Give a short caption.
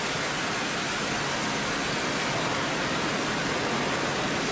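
Sawmill conveyor and sawing machinery running: a steady, even din with a few faint, brief high squeaks.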